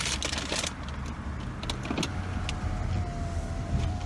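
Car engine idling with a low steady rumble, a few short clicks and rustles at the start, then an electric window motor whining steadily as the driver's window goes up, from about halfway on.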